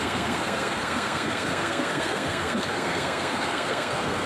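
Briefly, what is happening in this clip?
Fast-flowing river rapids rushing steadily over rocks.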